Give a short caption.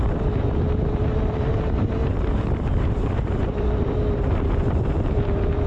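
Motorcycle engine running at a steady cruising speed, its note dipping briefly a few times, under heavy wind rumble on the microphone.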